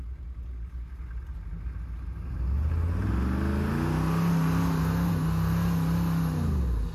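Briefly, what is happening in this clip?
Chevrolet K5 Blazer stuck in deep snow.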